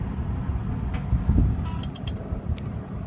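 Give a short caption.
Several sharp clicks over a steady low rumble: a relay clicking on the HVAC unit's control board as thermostat wires are connected one at a time. The click comes from the board's blower signal circuit, which the technician takes as a bad sign of a fault on the board.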